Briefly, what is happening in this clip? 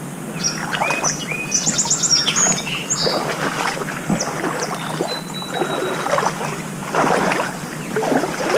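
Irregular rustling, brushing and scuffing of someone moving through creekside grass and brush while handling a fishing rod.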